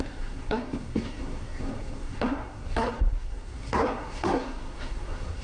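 A mallet tapping a rod held against a patient's lower back during a chiropractic adjustment: a series of sharp taps, mostly in pairs about half a second apart.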